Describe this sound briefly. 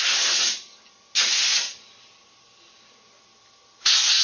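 Compressed air hissing from a blow gun on an air hose, blowing water out of a washed foam air-filter precleaner.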